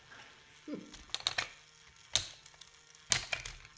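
Sharp plastic clicks and clacks from a Loopin' Chewie tabletop game: the players' flipper levers and the swinging arm's little Millennium Falcon knocking against the plastic. A quick cluster of clicks comes about one and a half seconds in, one about halfway through, and another cluster near the end, with a brief falling voice sound about a second in.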